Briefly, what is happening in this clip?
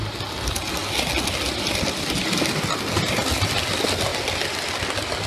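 OO gauge model train running past along the track.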